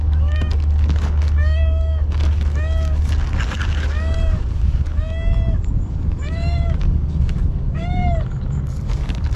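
A hungry stray cat meowing over and over, about seven arched meows roughly a second apart, each rising then falling in pitch: begging for food.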